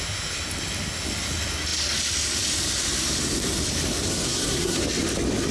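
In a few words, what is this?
tram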